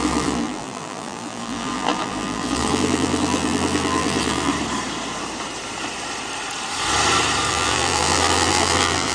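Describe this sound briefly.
1977 Ford F-150 4x4's engine revving up and easing off again and again as the truck bogs through deep snow.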